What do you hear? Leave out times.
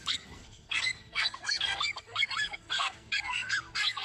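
Several dogs barking and yapping in quick, overlapping calls with hardly a break, as a pack does when holding a cornered reptile at bay.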